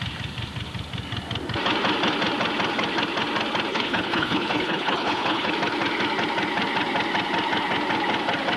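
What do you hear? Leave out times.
Two-cylinder John Deere tractor engine running with an even, rhythmic beat while pulling a rice-harvesting binder through the field.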